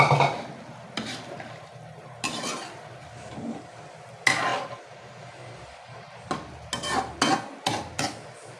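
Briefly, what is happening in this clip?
Metal spatula scraping and clanking against a metal wok in irregular strokes as beef and broccoli are stir-fried, over a steady sizzle from the pan.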